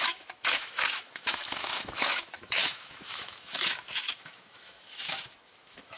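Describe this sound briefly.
Snow shovels chopping and scraping into crusty snow.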